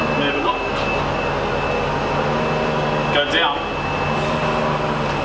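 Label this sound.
forklift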